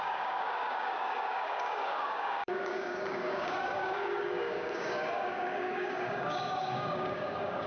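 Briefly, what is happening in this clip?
Indoor futsal match in a reverberant sports hall: players and spectators shouting and calling almost continuously, with the ball knocking off feet and the wooden floor now and then.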